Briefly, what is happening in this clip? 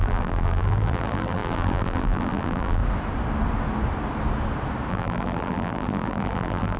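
Jet engine noise of a Boeing 747 Combi on final approach.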